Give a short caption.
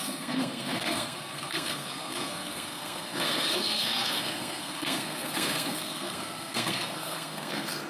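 Mack automated side-loader garbage truck revving up and down as its hydraulic arm lifts and tips a recycling cart.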